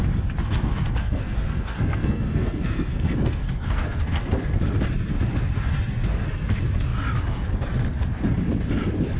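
Mountain bike rolling over a rough trail: a steady rumble from the tyres on the ground with constant clicking and rattling from the bike, and wind on the microphone.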